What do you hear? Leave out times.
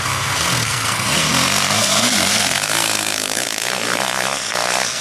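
Dirt-bike engines revving hard as off-road motorcycles race past on a forest trail, the engine note climbing and dropping with each gear change and pass.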